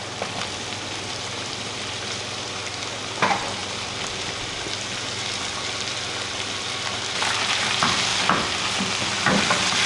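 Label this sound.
frying food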